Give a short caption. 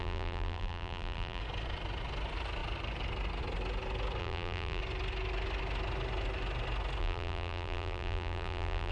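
1938 Fordson Model N's 4.4-litre four-cylinder petrol/TVO engine running steadily as the tractor pulls a two-furrow trailed plough.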